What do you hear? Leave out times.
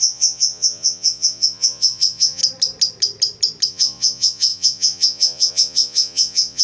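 Fischer's lovebird giving its long 'ngekek' chatter.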